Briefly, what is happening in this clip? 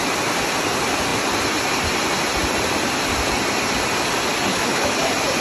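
Rushing stream water: a steady, even rush of noise with no breaks or changes.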